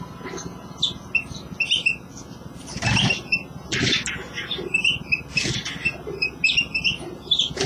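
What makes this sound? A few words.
finch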